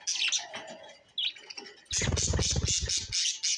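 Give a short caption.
A group of budgerigars chattering.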